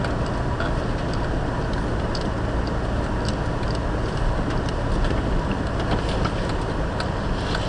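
Car driving slowly, a steady low rumble of engine and road noise heard from inside the cabin, with scattered light ticks and rattles.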